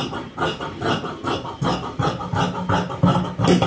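Large fabric scissors cutting through a layer of dress fabric, snip after snip, roughly three cuts a second, with the blades scraping along the work surface. The loudest snip comes near the end.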